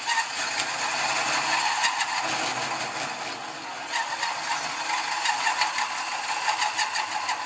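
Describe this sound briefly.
A hole saw on a power drill cutting through metal plate about an eighth of an inch thick, a steady grinding whir that rises and falls as the teeth bite.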